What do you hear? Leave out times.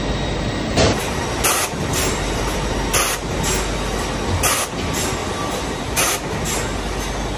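Grecon Dimter OptiCut S 90 XL optimizing cross-cut saw line running with a steady machine noise.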